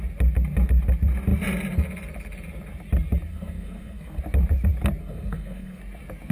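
Wind and choppy harbour water against a moored floating clubhouse, picked up by a GoPro mounted on it: an irregular run of low thumps and rumbles with sharp knocks, the loudest about two and a half seconds in and around four and a half seconds in.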